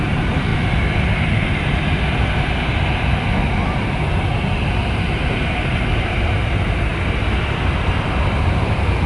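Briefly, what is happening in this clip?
Airliner engines running steadily.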